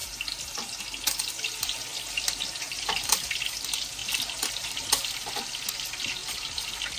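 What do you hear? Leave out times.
Chicken wings deep-frying in hot oil in a large stockpot: a steady hiss of bubbling oil with frequent sharp pops and crackles.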